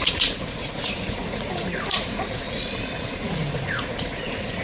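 Dry twigs snapping as they are broken by hand for a wood fire: two quick sharp cracks just after the start and another about two seconds in. Faint bird chirps in the background.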